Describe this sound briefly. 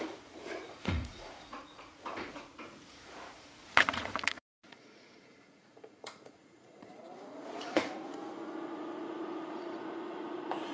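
Knocks and rustles from handling a projector and its bubble-wrap packing. After a cut, a Sony VPL-EX1 projector powers up.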